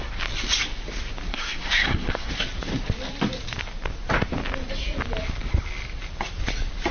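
Framed pictures and canvases being handled and shifted: a few short dull knocks and some rustling.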